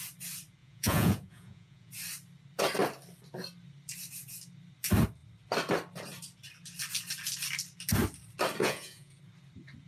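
Aerosol spray paint can hissing in short bursts, with about six brief, loud, sharp knocks among them.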